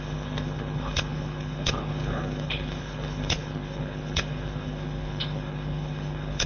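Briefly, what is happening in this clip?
Computer mouse clicking in pairs.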